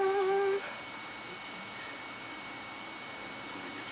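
A woman humming one short, steady held note for under a second at the start, a wordless "mm".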